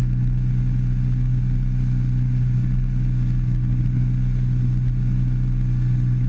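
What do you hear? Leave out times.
150-horsepower outboard motor running at a steady cruising speed with the boat on plane: a loud, even drone that holds the same pitch throughout.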